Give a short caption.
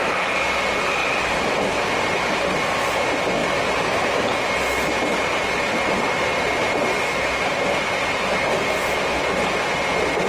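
Cabin running sound of a Meitetsu 2300 series electric train at speed.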